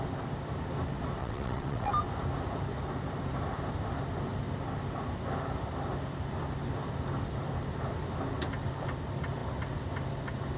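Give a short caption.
Steady road and engine noise heard inside a moving vehicle's cabin.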